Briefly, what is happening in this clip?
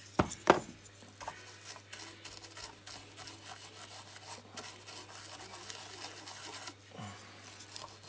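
A stiff brush scrubbing a circuit board wet with contact cleaner.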